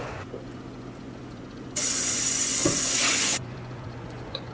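A sudden burst of loud, even hissing noise about two seconds in, lasting about a second and a half and cutting off abruptly, over a low steady hum.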